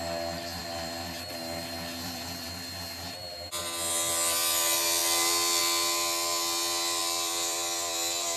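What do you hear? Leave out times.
Wood lathe running while a turning tool cuts and scrapes the spinning wood, heard in several short clips.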